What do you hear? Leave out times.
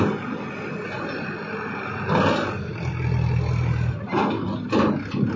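Swaraj farm tractor's diesel engine running as it tows a tipping trailer with its bed raised. It is broken by scraping knocks now and then.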